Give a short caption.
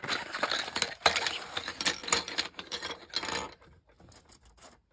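Cardboard box and bamboo drinking straws being handled: scattered taps, clicks and short scrapes of card and straws.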